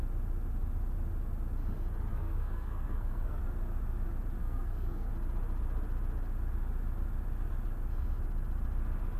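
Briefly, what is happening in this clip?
Irisbus Crossway LE 12.8M city bus on the move, heard from on board: a steady engine rumble with road noise.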